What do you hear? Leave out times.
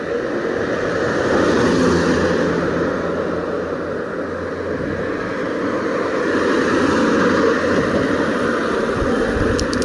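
Electric mountain bike riding on a street as it picks up speed: a steady rush of wind and tyre noise, with faint humming tones that rise and fall.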